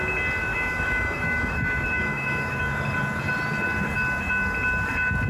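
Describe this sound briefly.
Grade-crossing warning bell ringing steadily as a Sounder commuter train approaches from a distance, with a low rumble from the train and two brief buffets of wind on the microphone.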